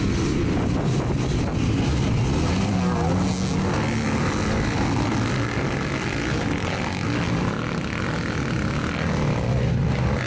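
A pack of off-road dirt bikes accelerating hard off the start line and past, many engines revving at once, their pitch rising and falling as the riders run up through the gears.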